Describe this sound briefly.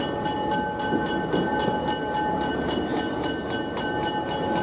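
FPA cab-unit diesel locomotives running, with a steady low engine rumble and a constant high-pitched whine held throughout, and a few sharp clanks.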